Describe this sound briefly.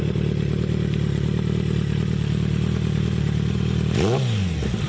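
Kawasaki ZX-14R's inline-four engine idling through a Brock's aftermarket exhaust.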